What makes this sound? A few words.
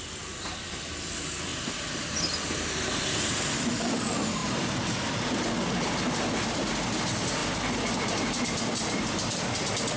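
train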